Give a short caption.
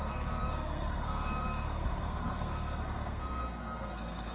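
Caterpillar 16G motor grader backing up.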